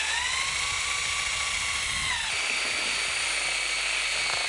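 DeWalt 20V cordless drill whining steadily as a step drill bit bores through a plastic headlight dust cover. The whine drops to a lower pitch about two and a half seconds in and dips again near the end.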